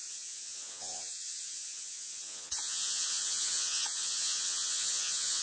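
Airbrush spraying paint, a steady hiss of air that steps louder with a faint click about two and a half seconds in.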